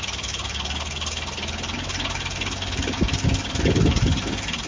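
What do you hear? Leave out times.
Backhoe loader's diesel engine digging manure.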